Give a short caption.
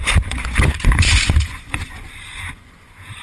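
A sport ATV at speed on a dirt trail with heavy wind rush on the microphone.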